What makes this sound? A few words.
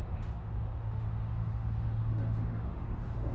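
engine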